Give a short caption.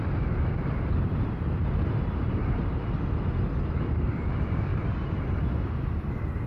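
Steady rushing noise of wind and road from travelling at speed along a paved road, with low, uneven gusts of wind on the microphone.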